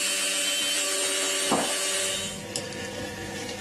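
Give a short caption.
Proxxon MF70 micro milling machine's spindle running steadily while an end mill cuts a slot in a wooden workpiece, a steady hum with a high hiss.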